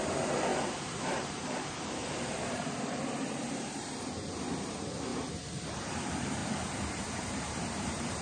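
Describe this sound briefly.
Pressure washer spraying a car's alloy wheel and tyre with a loud, steady hiss.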